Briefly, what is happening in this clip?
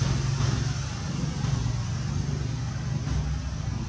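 An engine running steadily out of sight, a low hum with a hiss above it.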